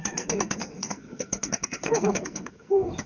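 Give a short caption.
A dove cooing several times in short, wavering low calls, over a fast, steady ticking.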